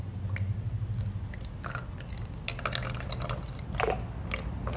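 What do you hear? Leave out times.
Witch hazel toner squeezed from an upturned flip-top plastic bottle, trickling and dripping through a plastic funnel into a clear plastic bottle.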